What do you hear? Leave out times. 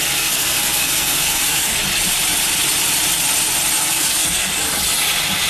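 Metalworking machine tool running steadily, a high whine over a hiss.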